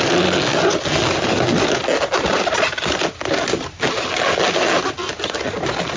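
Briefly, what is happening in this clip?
Inflated latex balloons being handled and twisted close to the microphone: irregular rubbing, rustling and small squeaks of the rubber against itself and the hands.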